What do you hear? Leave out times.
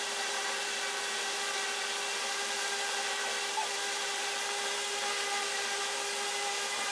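A steady whirring hum with several fixed pitches that holds unchanged throughout.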